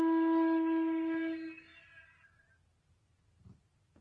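Transverse flute holding one steady low closing note that fades out under two seconds in, ending the tune; a faint tap follows near the end.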